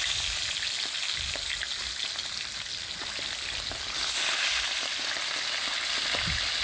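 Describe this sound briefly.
Fish heads going into hot oil in a metal kadai.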